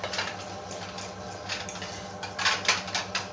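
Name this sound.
frying oil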